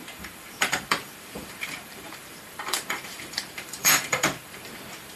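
Light clicks and knocks of a dual D5 pump unit and its mounting brackets being handled and set on a desk, a few scattered taps with the sharpest click about four seconds in.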